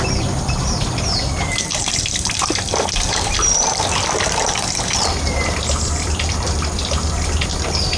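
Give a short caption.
Hands stirring and pressing wet coffee cherries in a woven bamboo tray.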